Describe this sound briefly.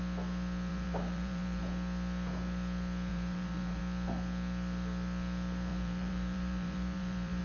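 Steady low electrical mains hum.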